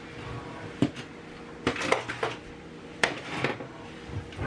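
Kitchen items knocking and clattering on a wooden counter as it is wiped down and things are moved about. There is a sharp knock about a second in, short clusters of clatter around two and three seconds in, and a duller thump near the end.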